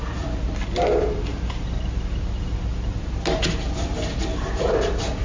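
Turner's tape being handled and pressed onto a wooden waste plate: small handling clicks and a short crackle about three and a half seconds in, over a steady low hum.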